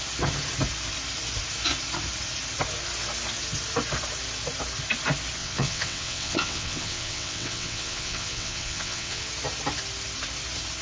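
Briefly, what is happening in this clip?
Salmon fillets and diced onion frying in oil in two pans, a steady sizzle. Scattered clicks, scrapes and knocks of a spatula against the pans run through it.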